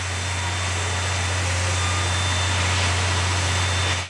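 C57 steam locomotive standing at the platform: a steady hiss over a strong low hum, breaking off briefly near the end.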